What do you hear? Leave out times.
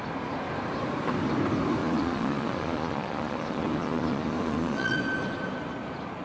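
Passing vehicle traffic.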